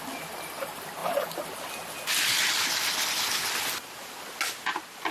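Water splashing in a shallow, muddy stream as hands work in it to mend a small dam, loudest for a couple of seconds in the middle. Then four sharp knocks in quick succession.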